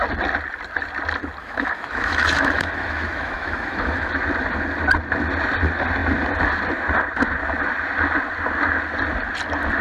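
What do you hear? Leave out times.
Whitewater rushing and splashing against a surfboard, picked up close to the water at the board's nose.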